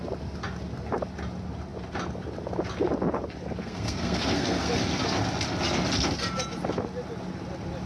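Hydraulic excavator's diesel engine running steadily while its arm works on an old wooden fishing boat being broken up, with scattered knocks and a louder noisy stretch past the middle.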